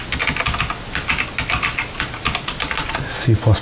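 Fast typing on a computer keyboard: a quick run of key clicks that thins out near the end.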